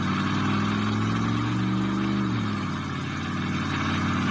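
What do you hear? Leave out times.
Car engine idling.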